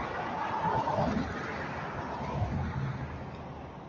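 Road traffic: cars passing, a steady rush of tyre and engine noise that grows fainter over the few seconds.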